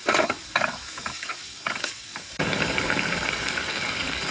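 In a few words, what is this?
simmering pot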